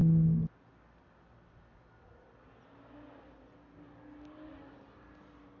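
A 2013 BMW 135i's turbocharged inline-six with downpipe and axle-back exhaust, droning loudly and steadily inside the cabin for under a second. It then cuts to the same car heard faintly from far away as it drives along the road below, a faint engine note wavering in pitch.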